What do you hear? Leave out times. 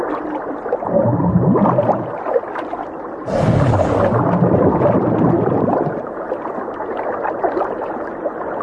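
Muffled underwater bubbling and gurgling.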